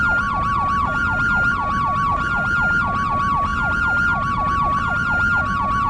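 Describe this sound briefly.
European ambulance hi-lo siren.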